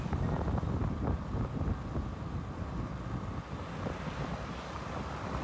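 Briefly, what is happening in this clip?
Road traffic passing close by on a highway: cars, motorbikes and a truck going past in a steady rush of tyre and engine noise, with a heavy low rumble that swells as the nearer vehicles go by.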